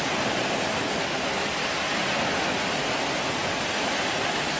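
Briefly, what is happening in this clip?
Fire on a burning drilling rig: a loud, steady rushing noise that never lets up.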